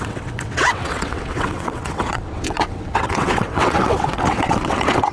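Gear being handled and packed into a waxed canvas backpack: irregular rustling of canvas with small knocks and light clicks.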